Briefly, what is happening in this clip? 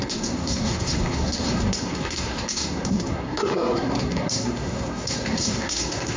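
Aerosol spray-paint cans hissing in short bursts onto a board, with small clinks and knocks of cans and tools and a steady low hum behind.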